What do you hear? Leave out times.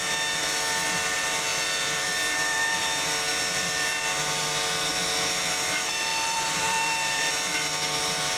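CNC router spindle running steadily as its bit carves grooves into a solid wood door panel: a steady whine of several held tones over the rasp of the cutter in the wood.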